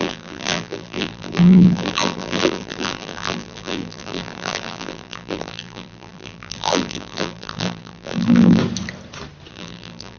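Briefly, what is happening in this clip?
Crisp papad (fried lentil wafer) being bitten and chewed by two people: many irregular crunches.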